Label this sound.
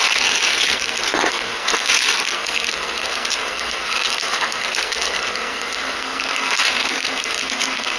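plastic bag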